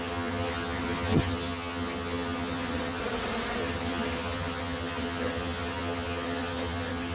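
Honeybees clustered outside a wooden hive, humming steadily in a low, faint drone; they are out on the hive front to cool off in the heat. A short, loud bump about a second in.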